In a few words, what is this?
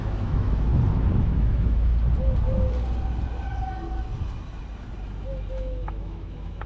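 road noise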